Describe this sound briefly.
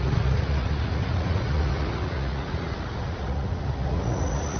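Steady rumble of city street traffic, with jeepneys, cars and motorcycles running past.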